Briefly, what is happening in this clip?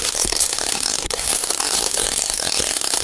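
MIG welding arc of a Weldinger MEW 201 SYN ECO running solid wire under shielding gas, the torch pushed forward along a bead: a steady arc noise with many small pops.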